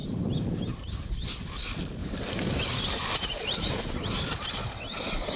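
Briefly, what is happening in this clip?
Losi DBXL-E electric RC buggy's brushless motor whining in short rising bursts as the throttle is worked, with its tyres tearing through grass and dirt as it slides and accelerates away.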